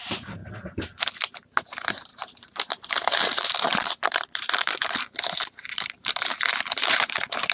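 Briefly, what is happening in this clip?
Foil wrapper of a 2016 Playbook football card pack being torn open and crumpled by hand.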